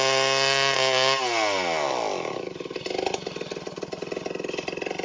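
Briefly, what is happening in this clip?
Large two-stroke chainsaw running at full throttle as it rips lengthwise through a log in freehand milling.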